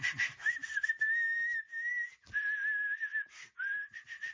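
A man whistling a wavering tune that hovers around one high note and breaks off briefly a couple of times, over short light taps of footsteps.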